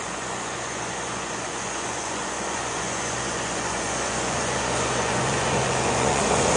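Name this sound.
steam locomotive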